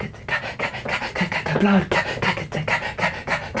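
A man making quick, rhythmic, breathy huffs with his mouth, about six a second, like vocal percussion.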